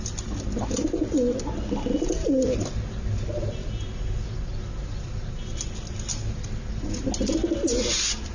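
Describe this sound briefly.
Brooding domestic pigeon giving low coos.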